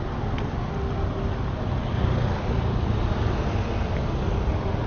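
Busy road traffic: a steady rumble of passing vehicles' engines and tyres.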